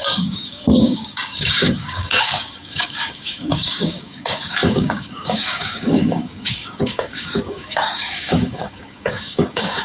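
A metal spoon stirring sliced baby corn through a cornflour and spice coating in a stainless steel bowl: irregular clinks and scrapes of spoon on steel, with a sharper knock about half a second in.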